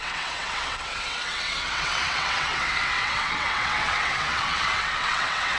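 Audience applauding and cheering, swelling gradually.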